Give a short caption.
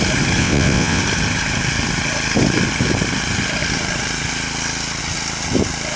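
Simplicity Landlord garden tractor's engine running steadily as the tractor drives through deep snow, with a few dull knocks in between.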